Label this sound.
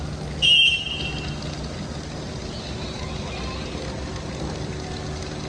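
whistle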